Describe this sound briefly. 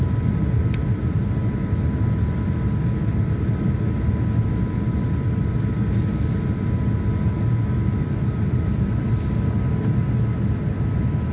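Steady cabin noise inside a Boeing 787-9 in descent: a low, even rush of airflow and engine noise with two faint steady whines over it.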